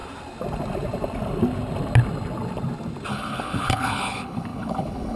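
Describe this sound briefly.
Scuba regulator breathing underwater.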